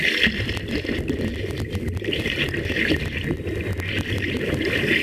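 Muffled underwater rumbling and bubbling of churned lake water, heard through a submerged camera, with a run of sharp clicks about a half to two and a half seconds in.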